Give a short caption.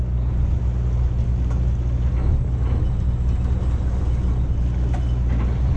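Boat engine running steadily, a constant low drone.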